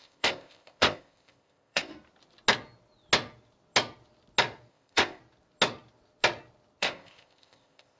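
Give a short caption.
Hammer striking a steel cold chisel to chip out a channel in a concrete-block wall for a drain pipe.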